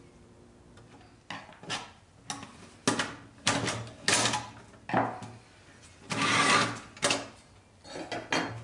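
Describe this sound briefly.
Pressed-steel toy car being taken apart by hand with a small tool: scattered metal clinks, knocks and scrapes as tabs are pried and parts are handled and set down.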